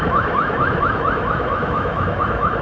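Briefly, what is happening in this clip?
Outdoor city background noise with a low traffic rumble.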